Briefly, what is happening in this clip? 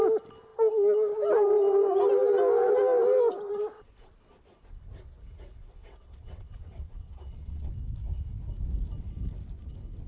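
Grand Bleu de Gascogne hounds giving voice close by while hunting hare. First come a few short, separate barks.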